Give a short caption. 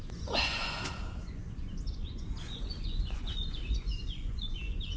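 Outdoor ambience: birds chirping over a steady low rumble.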